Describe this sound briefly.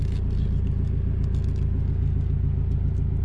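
Straight-piped 2004 Subaru WRX STI's turbocharged flat-four idling with a steady low drone.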